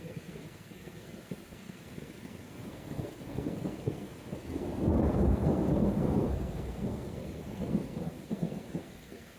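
Thunder rumbling over steady rain: the rumble builds from about three seconds in, is loudest around the middle, and fades away over the last few seconds.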